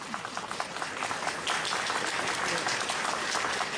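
Crowd applauding: many hands clapping at once, growing fuller about one and a half seconds in.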